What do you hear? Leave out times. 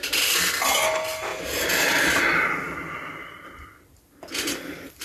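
Small hand tools being put down and picked up on a hardboard workbench.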